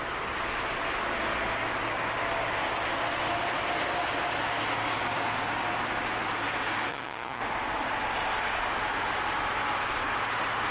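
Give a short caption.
Boeing 777-300ER's GE90 jet engines rumbling as the airliner rolls out along the runway after landing.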